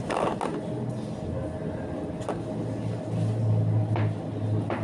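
A kitchen knife clicking and knocking against plastic tubs while cutting firm Bulgarian white cheese. There are a few sharp knocks close together near the start, then single knocks every second or two.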